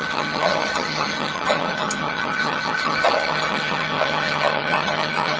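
Steady, dense mechanical-sounding drone with a held high whine, a low hum underneath and scattered clicks and crackles.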